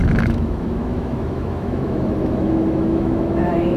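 Car cabin noise while driving: a steady low rumble of road and engine. There is a short loud burst at the very start, and a steady hum-like tone is held for about a second and a half near the end.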